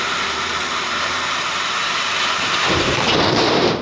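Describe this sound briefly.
Steady heavy mechanical noise while a cut steel truck-bed section is winched.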